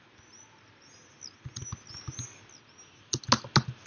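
Typing on a computer keyboard: a few scattered keystrokes from about one and a half seconds in, then a quick run of louder keystrokes near the end.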